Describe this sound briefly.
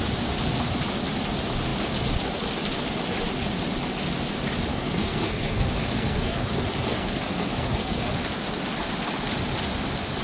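Heavy rain pouring steadily onto a concrete patio and shrubs, with a constant low rumble underneath.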